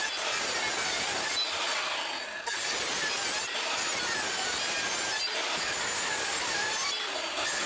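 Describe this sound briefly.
DeWalt circular saw running and cutting through pallet wood, its whine wavering under load.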